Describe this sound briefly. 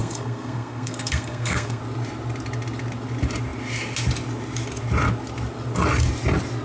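Irregular small clicks, taps and scrapes of plastic and metal camcorder parts being handled and worked on with a small screwdriver, over a steady low hum.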